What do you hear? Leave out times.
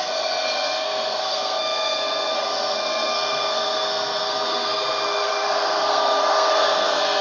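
Recorded Class 66 diesel engine sound (EMD two-stroke) played from a model locomotive's DCC sound decoder through a small tablet speaker, running steadily.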